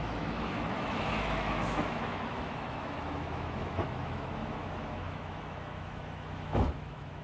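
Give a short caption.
City road traffic heard from a car driving through the streets: a steady low engine hum under the noise of passing vehicles, which swells a few times.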